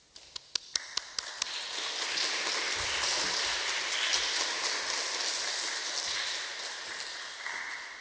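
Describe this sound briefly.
Audience applause.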